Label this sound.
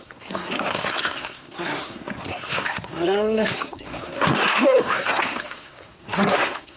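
water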